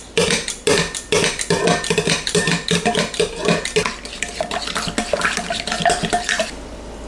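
Eggs being beaten in a glass bowl with a thin metal utensil: quick, uneven clinks of metal against glass that stop about a second before the end.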